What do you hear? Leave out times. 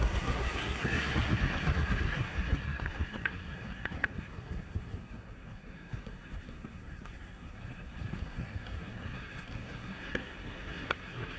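Wind rushing over the microphone under a tandem parachute spiralling down, the airflow noise swelling and easing in long surges as the canopy turns, with a few brief clicks.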